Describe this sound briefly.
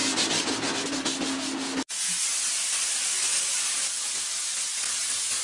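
Hands rubbing and scraping clay pressed into a toilet-pan mould, a rapid rhythmic rasp over a steady hum.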